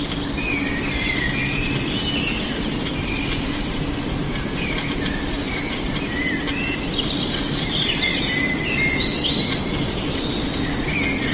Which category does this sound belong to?
Soundscapes > Nature